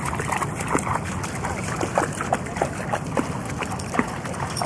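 Dogs splashing in water, a run of short irregular splashes and sloshes, several a second.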